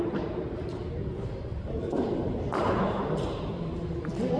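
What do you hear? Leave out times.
Cricket balls being struck and thudding into the nets and turf of an indoor practice hall.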